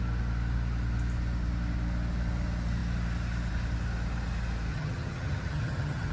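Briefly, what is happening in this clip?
Motor vehicle engine running steadily with a low, even drone.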